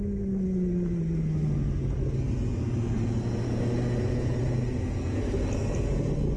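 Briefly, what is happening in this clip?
Racing kart engine accelerating hard out of a slow corner.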